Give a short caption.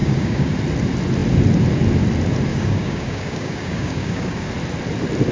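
Heavy rain falling steadily, with thunder rumbling low in swells that rise and fade several times.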